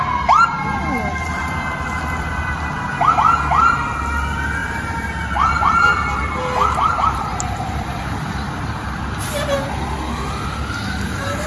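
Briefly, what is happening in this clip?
Several emergency-vehicle sirens sounding at once, slow rising-and-falling wails overlapping one another, with short sharp upward whoops scattered through. A steady low rumble runs underneath.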